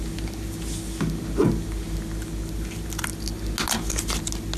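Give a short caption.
Scattered sharp, sticky crackles and clicks from handling moulded pieces of slime and laying them onto glossy slime.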